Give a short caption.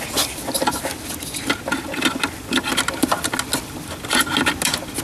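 Plastic multi-pin plugs and wire bundles of a car's wiring harness being handled: an irregular run of light clicks and rustles as the plastic housings and cables knock and rub.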